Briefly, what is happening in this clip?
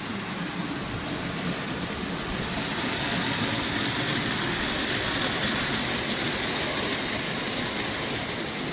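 Model electric train, a blue NS electric locomotive pulling a string of freight wagons, running along its track with a steady rattling whirr of wheels on rails.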